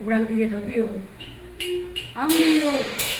Beitou, Taipei - Taiwanese Opera
Taiwanese Opera, Zoom H4n + Soundman OKM II